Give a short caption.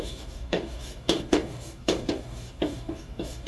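Chalk writing on a chalkboard, a quick run of short taps and scratches as one word is written.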